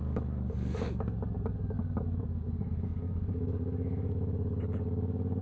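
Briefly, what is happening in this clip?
Yamaha R7's 689 cc parallel-twin engine through a TOCE full-system exhaust, riding under way. The pitch climbs as it accelerates and drops sharply at each gear change, several times, with stretches of steady cruising in between.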